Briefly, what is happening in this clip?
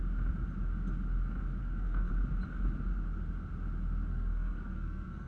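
Toyota Land Cruiser FZJ80's straight-six engine running at low speed as the truck crawls over a rocky dirt trail, a low rumble with a steady high-pitched hum and occasional knocks from the rough ground.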